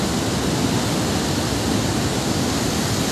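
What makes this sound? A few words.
floodwater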